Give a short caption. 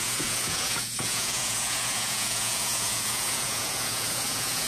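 Truckmount carpet-cleaning wand working on carpet: a steady rush of vacuum suction and hissing spray of water hot enough to steam, with a low hum underneath.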